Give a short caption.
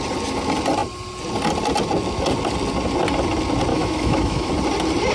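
Steady whine of a 6x6 RC rock crawler's electric motor and geared drivetrain as it climbs over rock. Two stretches of tyres scrabbling and the chassis clattering on the stone.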